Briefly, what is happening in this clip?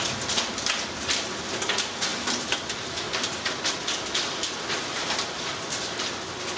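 Heavy rain falling steadily, a dense patter of individual drops hitting close by, heard from inside a vehicle.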